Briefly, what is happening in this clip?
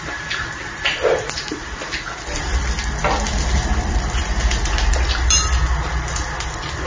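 Food sizzling on a tabletop electric griddle: a steady frying hiss with scattered light clicks of chopsticks and dishes.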